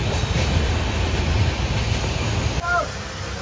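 Steady rumble and rattle of a moving Indian Railways passenger coach, heard from inside the coach. About two and a half seconds in it cuts off abruptly to a quieter background with a brief voice.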